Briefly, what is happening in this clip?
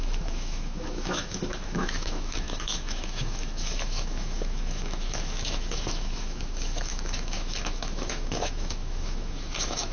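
Clear plastic packaging crinkling and rustling, with scattered sharp crackles and small taps, as a notebook and its fabric cover are handled, over a faint steady low hum.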